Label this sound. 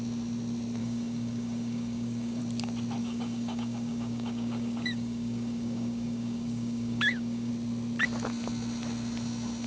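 puppy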